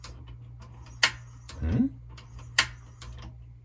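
Gas stove igniter clicking: three sharp clicks about a second and a half apart, over a steady low hum.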